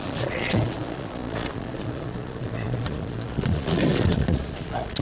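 Knocks and clunks from a PVC window sash being handled while it is hung, one about half a second in and several more between three and a half and four and a half seconds in, over a steady low hum.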